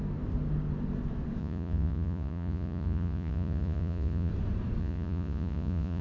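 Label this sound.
traffic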